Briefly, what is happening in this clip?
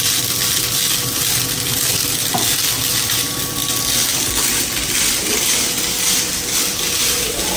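Spiced chilli rice frying in a nonstick wok, sizzling steadily while a spatula stirs and scrapes it around the pan in a run of small irregular scrapes.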